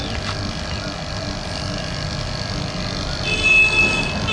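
Refrigeration vacuum pump running steadily as it evacuates the split AC's copper lines before the refrigerant is released. A high, thin whistle joins it twice near the end.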